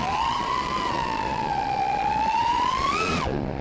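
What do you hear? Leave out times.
FPV drone's electric motors and propellers whining, the pitch sliding up and down with the throttle, over a constant rush of air on the onboard microphone.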